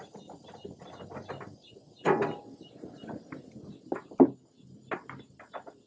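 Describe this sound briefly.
A rubber gas hose being handled and pulled through a metal grill frame: continuous rustling and scraping, broken by a few sharp knocks of the hose or its fitting against the frame.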